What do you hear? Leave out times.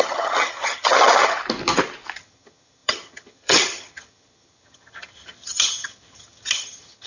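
Close-up handling noises of squishy stress-ball toys being squeezed and opened: crinkling, tearing and sharp clicks in bursts.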